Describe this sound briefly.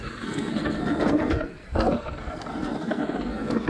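Giant Reign E+ enduro e-mountain bike riding a trail.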